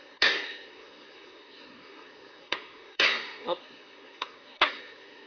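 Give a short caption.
Hammer blows on the wooden back of a wire brush held as a buffer against a wheel hub, driving the new ABS sensor cap onto the hub bearing.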